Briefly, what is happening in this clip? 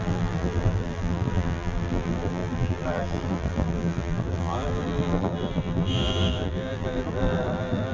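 Steady road and engine noise from riding through city traffic, with wind buffeting the microphone. A person's voice with long held notes runs over it.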